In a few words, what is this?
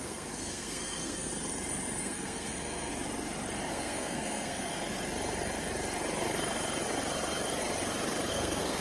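helicopter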